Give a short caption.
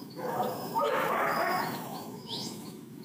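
Wild birds chirping and calling outdoors: many short, high chirps throughout.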